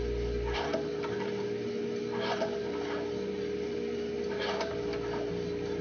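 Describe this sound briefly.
Mill City 1 kg drum coffee roaster running with a steady hum as the beans tumble.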